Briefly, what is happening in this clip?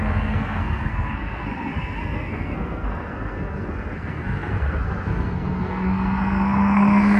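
Road traffic passing on a busy multi-lane street.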